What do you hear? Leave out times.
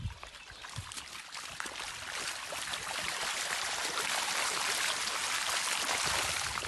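Shallow water rippling and trickling over stones in a river running nearly dry.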